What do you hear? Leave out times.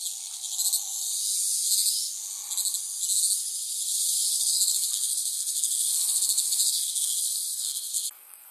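A high-pitched chorus of singing insects.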